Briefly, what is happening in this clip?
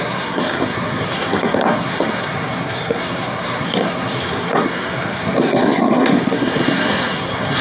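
Crumbly mothballs crushed and pressed under fingertips: irregular crisp crunches and crackles.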